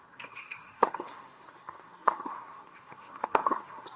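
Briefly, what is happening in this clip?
A tennis rally on a hard court.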